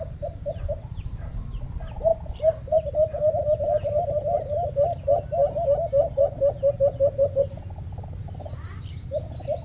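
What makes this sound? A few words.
dove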